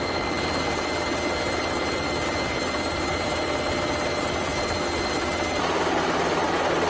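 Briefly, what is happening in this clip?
Helicopter cabin noise.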